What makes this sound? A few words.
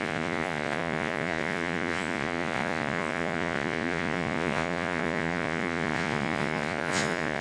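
train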